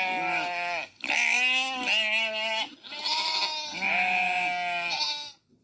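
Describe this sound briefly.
Sheep bleating over and over.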